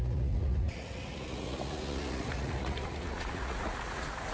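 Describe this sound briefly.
Jeep Wrangler driving on a dirt road, heard from inside the cab: a steady low rumble of engine and tyres with scattered knocks and rattles.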